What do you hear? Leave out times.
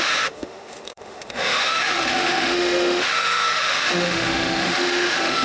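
Benchtop milling machine running.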